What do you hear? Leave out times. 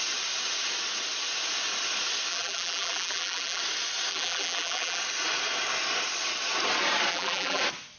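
Oxy-fuel cutting torch hissing steadily as it burns through steel plate.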